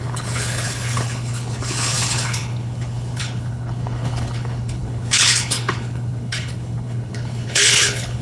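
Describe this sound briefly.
Metal tongs clinking and scraping against a cast-iron Dutch oven lid and a metal charcoal chimney starter as hot charcoal briquettes are poured and arranged on the lid. The clinks come scattered and irregular, with a few louder clanks.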